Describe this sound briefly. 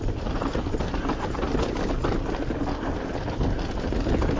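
Yeti 160E electric mountain bike ridden fast down a dirt singletrack: continuous tyre and trail noise with rapid chain and frame rattles over the bumps, and wind buffeting the camera microphone.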